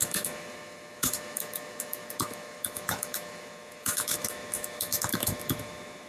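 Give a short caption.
Typing on a computer keyboard: quick runs of key clicks in several bursts, separated by brief pauses.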